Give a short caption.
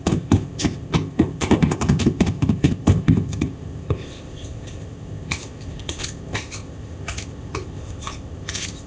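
Two steel spatulas chopping and tapping fast on a stainless-steel rolled-ice-cream cold plate, metal clicking on metal with scraping strokes, as chocolate and cookie pieces are chopped into the liquid ice-cream base.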